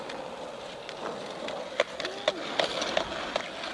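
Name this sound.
skateboard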